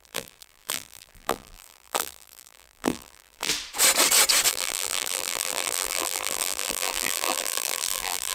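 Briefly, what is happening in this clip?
Hand saw cutting through dead logs, with fast, steady back-and-forth strokes.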